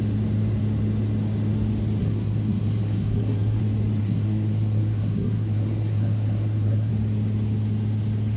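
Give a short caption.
Light high-wing propeller plane's engine and propeller heard from inside the cabin.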